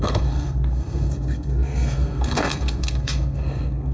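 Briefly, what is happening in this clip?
A lemon juicer being worked on a halved lemon: a few scattered clicks and knocks.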